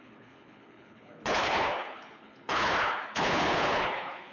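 Three very loud shots from a Ruger Redhawk .44 revolver, each ringing on in the echo of an indoor range. The first comes about one and a half seconds in, and the last two fall about two-thirds of a second apart. The sound cuts off suddenly near the end.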